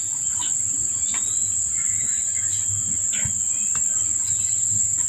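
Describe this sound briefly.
Insects trilling in one steady, unbroken high-pitched drone, the loudest sound here.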